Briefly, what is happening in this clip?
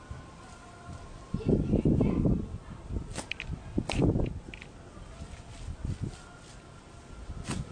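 A garden spade driven into cold clay soil and levered to lift a clump of lamb's ear.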